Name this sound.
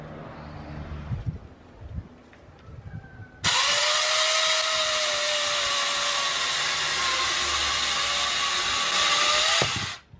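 angle grinder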